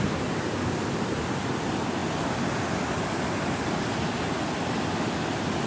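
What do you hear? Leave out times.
Waterfall cascading over rocks into a pool: a steady, unbroken rushing of water.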